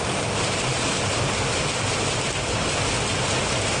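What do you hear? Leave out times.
Water splashing and pouring off a turning wooden water wheel: a loud, steady rushing.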